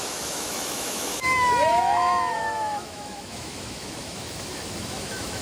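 Steady rushing roar of a waterfall's falling water. A person's voice calls out briefly about one and a half seconds in.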